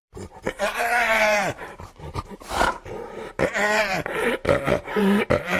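Spotted hyena calling: three drawn-out calls, each dropping in pitch at its end, with short breathy sounds between them.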